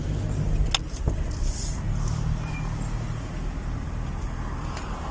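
Steady engine and road-noise rumble of a moving car, heard from inside the cabin, with a single sharp click about half a second in.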